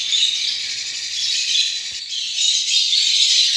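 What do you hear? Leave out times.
Gouldian finches chirping and calling in a cage.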